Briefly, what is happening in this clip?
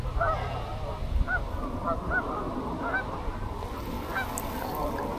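A flock of geese honking, many short calls overlapping throughout, over a low rumble.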